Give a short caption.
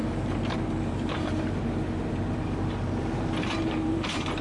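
Compact excavator's diesel engine running steadily under working load, its hydraulics shifting pitch slightly as the boom and bucket move.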